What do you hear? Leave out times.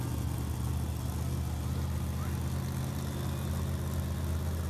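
Grave Digger monster truck's supercharged V8 running at low, steady revs as the truck creeps forward.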